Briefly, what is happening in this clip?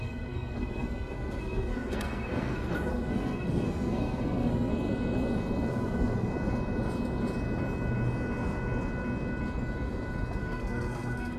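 Union Pacific manifest freight train's cars rolling past: a steady rumble and clatter of wheels on rail, with several steady high tones over it.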